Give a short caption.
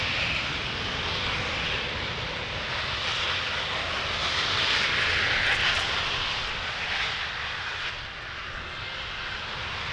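Boeing C-17 Globemaster III's four Pratt & Whitney F117 turbofans running as the aircraft rolls along the runway close by.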